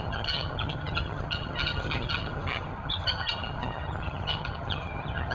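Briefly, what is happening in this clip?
Farmyard birds calling: many short squawks and chirps throughout, over a steady low rumble.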